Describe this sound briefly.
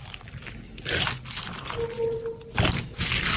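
Hands squeezing and poking sticky slime in a bowl: a dense run of wet squelches, clicks and little pops of trapped air.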